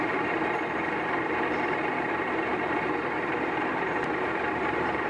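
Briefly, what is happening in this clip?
Goodway GW-1440 engine lathe running, its spindle turning with a steady mechanical whine and hum from the headstock.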